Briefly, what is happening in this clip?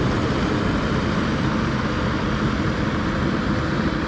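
Kubota SVL compact track loader's diesel engine running steadily as the machine drives on its rubber tracks.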